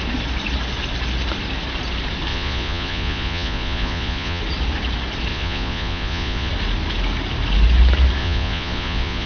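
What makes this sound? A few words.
birds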